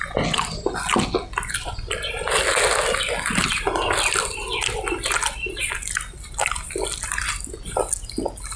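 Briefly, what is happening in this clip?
Close-miked eating by hand: chewing, biting and the wet squish of fingers mashing idli and vada, heard as a dense string of short moist clicks and crunches.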